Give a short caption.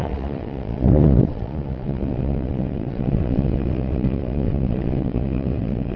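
Wind rushing over a bike-mounted action camera's microphone while riding, a steady low rumble.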